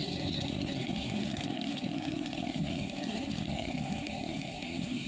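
Zenoah 26 two-stroke petrol engine of a 1:4 scale Vario Bell 47G model helicopter running steadily at low speed on the ground, its main rotor turning slowly.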